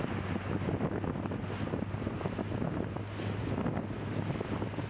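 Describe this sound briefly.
Wind buffeting the microphone over the rush of a choppy sea, with a steady low hum underneath.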